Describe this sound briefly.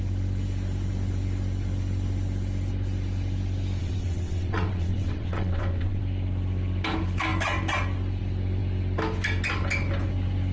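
Excavator engine running steadily.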